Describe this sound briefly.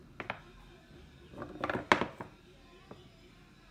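Small rolls of washi tape being handled and set down on a desk.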